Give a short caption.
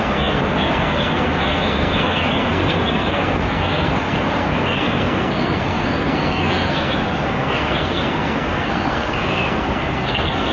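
Outdoor ambience: many short bird chirps over a steady background hiss and hum.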